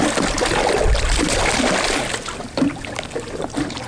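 Water splashing and sloshing against a capsized sea kayak as the paddler moves beneath it, with a low thump about a second in. The splashing eases off in the second half.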